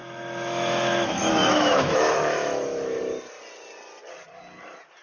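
Rally car racing past at speed on a gravel road. The engine grows louder as it approaches, then drops in pitch as it passes close by with a rush of noise, and the sound cuts off suddenly about three and a half seconds in.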